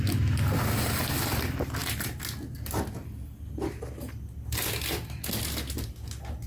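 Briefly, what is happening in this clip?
Clear plastic packing tape being peeled and pulled off a cardboard box, crinkling and tearing.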